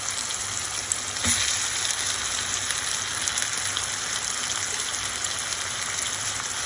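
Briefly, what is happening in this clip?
Marinated chicken pieces sizzling in a hot stainless steel pan.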